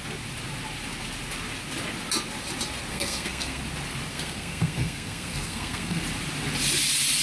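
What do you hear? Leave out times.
Gas wok burner running with a low steady rumble.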